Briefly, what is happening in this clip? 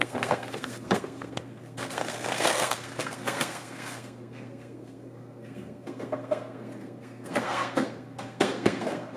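Groceries being unpacked and put away: irregular rustling, knocks and clatters of bags, produce and cupboard doors, over a steady low hum.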